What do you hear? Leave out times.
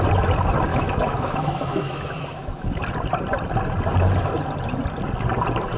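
Scuba diver breathing through a regulator, heard underwater.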